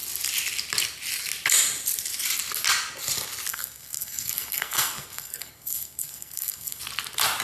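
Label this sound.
slime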